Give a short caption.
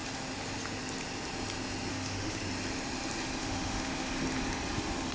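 City street background noise: a steady rushing haze with a faint low hum and a few faint clicks.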